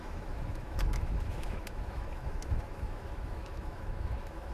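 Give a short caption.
Steady wind and tyre noise from a road bike riding along a road with car traffic, a car's engine hum rising briefly early on and a few sharp clicks.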